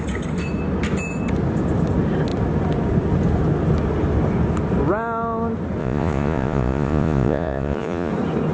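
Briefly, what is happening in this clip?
Busy city street noise: a steady wash of traffic and crowd.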